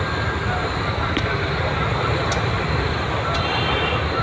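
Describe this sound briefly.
Outdoor background noise: a steady low rumble with a faint hiss, broken by two sharp clicks.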